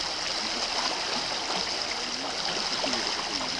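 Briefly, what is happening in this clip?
Water running and trickling past broken river ice floes, a steady even rush.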